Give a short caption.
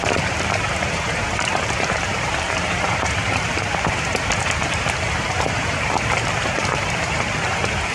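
Steady rain falling on tree foliage: a constant hiss of rain with many sharp, irregular ticks of drops striking the leaves close by.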